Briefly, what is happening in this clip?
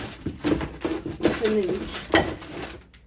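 Rummaging in a cardboard box: packaging rustling, and small household items clinking and knocking against each other as they are lifted out.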